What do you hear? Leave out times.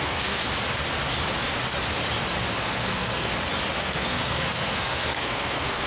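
Steady rain falling, an even hiss.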